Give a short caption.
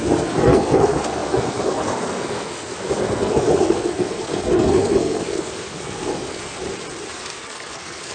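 Steady rain with thunder.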